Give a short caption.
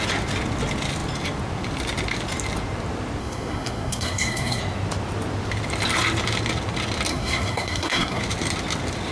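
A parrotlet's beak picking, nibbling and crunching at a wooden foraging kabob.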